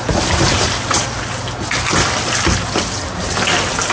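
Gloved hands mixing wet, seasoned pork chunks in a plastic tub: faint, scattered squishing and sloshing of meat and a little water as curing salt and seasoning are worked in.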